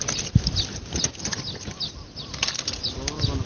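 A freshly landed tilapia flapping and thrashing on wet mud and against a gloved hand, making irregular slaps and flutters. Faint bird chirps sound behind it.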